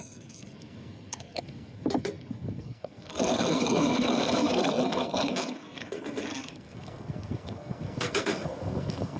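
Coffee beans clattering into the steel hopper of a wooden-box hand-cranked coffee grinder, then the crank turned in two spells of grinding, a dense grating crunch as the burrs crush the beans.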